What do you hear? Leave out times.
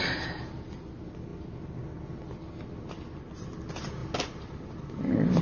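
Tarot cards being shuffled by hand: a quiet rustle of cards.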